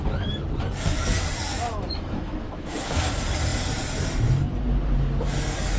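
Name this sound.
fishing reel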